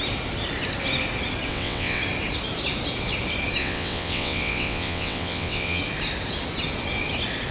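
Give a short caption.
Many small birds chirping and singing together over a steady background hiss.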